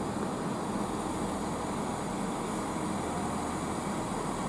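Class 165 Networker Turbo diesel multiple unit running steadily as it moves slowly along the platform, its underfloor diesel engines giving a steady low drone.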